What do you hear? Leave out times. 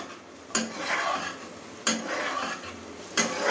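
A metal spoon stirring and scraping sliced onions and green chillies in hot oil in a non-stick kadai.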